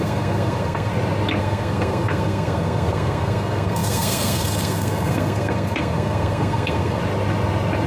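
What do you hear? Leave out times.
Hot frying oil poured from a saucepan onto raw chili-garlic sambal in a clay mortar, sizzling steadily with scattered crackles. There are three short louder hissing surges.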